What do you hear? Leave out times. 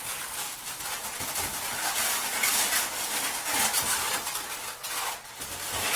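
Latex twisting balloons squeaking and rubbing against each other as balloon flower petals are shaped by hand, a continuous run of scratchy rubbing squeaks.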